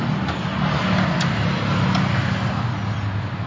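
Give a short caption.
Road traffic passing close by, with vehicles going by in swells.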